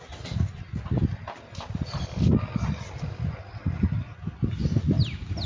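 Irregular low rumbling on the microphone outdoors, the strongest bump about two and a half seconds in, with a bird's rapid high whistled calls, each falling in pitch, starting near the end.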